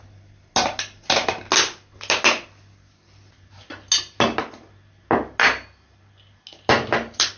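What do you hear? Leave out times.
A string of about fifteen irregular sharp clinks and knocks from hard objects being handled and set down, some ringing briefly.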